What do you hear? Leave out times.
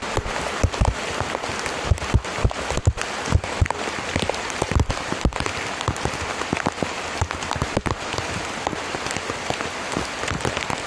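Heavy rain falling steadily, with many sharp, close raindrop hits.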